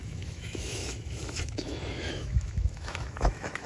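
Footsteps on wood-chip mulch, with a few short scrapes and knocks from handling, over a low rumble of wind on the microphone.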